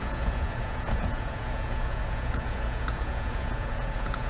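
Computer mouse clicking: single clicks about two and a half and three seconds in, then a quick double click near the end, over a faint steady hum.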